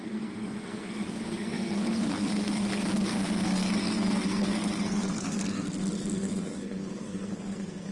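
Vintage midget race cars' engines running at racing speed. The sound swells as a car passes close, about two to six seconds in, then fades as the field moves away.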